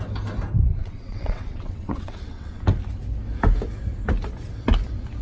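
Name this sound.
footsteps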